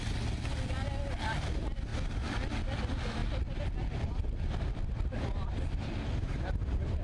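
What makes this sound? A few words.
light aircraft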